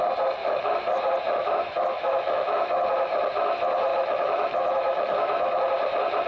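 Model train running along the track, heard from a camera riding on the train: a loud, steady rattling hum of wheels and drive close to the microphone.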